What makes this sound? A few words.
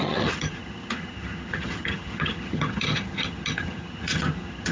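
torch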